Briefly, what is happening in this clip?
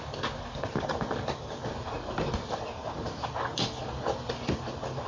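Close-up eating sounds: a person chewing squid adobo in coconut milk, a scattered run of small wet clicks and smacks.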